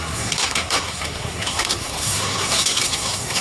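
Cast-iron horse-power sweep's gearing turning under a horse's pull, giving a few irregular metallic clicks and clanks over a steady low rumble of the driven machinery.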